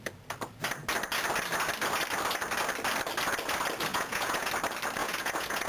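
A small group of people applauding: a few scattered claps, then full applause from about half a second in.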